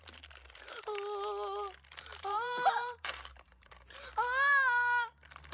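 Plastic sweet packet crinkling and crackling as it is torn open and rummaged in, along with a child's voice holding three long sung notes, the loudest sounds.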